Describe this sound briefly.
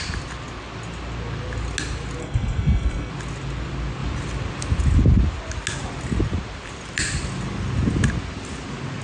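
Steel nail nippers snipping through a thick, crumbly fungal toenail: about five sharp clicks spread out, with soft low handling noise between.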